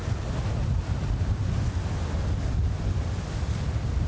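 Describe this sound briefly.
Wind buffeting the microphone: a heavy, steady low rumble.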